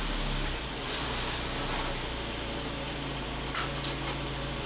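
Škoda Felicia's engine idling steadily, heard inside a small concrete garage, with a couple of faint clicks about three and a half seconds in.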